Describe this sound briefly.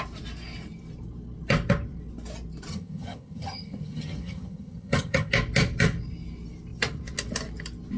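Hard plastic blender jar being handled: scattered sharp clicks and knocks.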